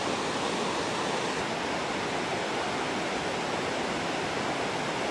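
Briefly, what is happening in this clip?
Wide river waterfall rushing steadily, a dense hiss of falling water and rapids.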